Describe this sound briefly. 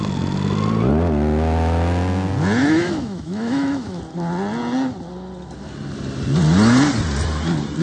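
BMW K1600GT's inline six-cylinder engine revving up and down over and over as the bike is ridden hard off-road, with traction control off and the rear wheel spinning.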